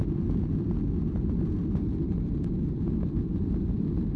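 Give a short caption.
Boeing 737-800 cabin noise during a takeoff: its CFM56 turbofan engines running at takeoff power with a steady deep rumble, heard inside the cabin and slowly getting a little quieter.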